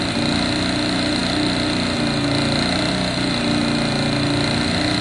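An engine idling steadily, an even low hum with no change in speed.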